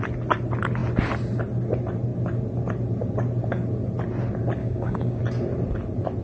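Young wallaby chewing food close to the microphone: irregular small crunches and wet mouth clicks, several a second, over a steady low hum.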